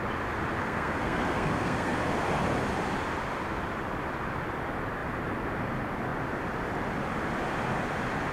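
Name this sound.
wind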